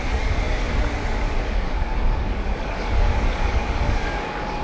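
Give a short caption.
Taiwan Railways Tzu-Chiang E1000 electric push-pull express train approaching: a distant rumble that slowly grows.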